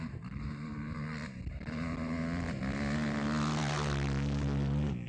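Off-road race machine's engine revving hard as it passes close by. It grows louder to a peak about three and a half to four and a half seconds in, then falls away sharply near the end.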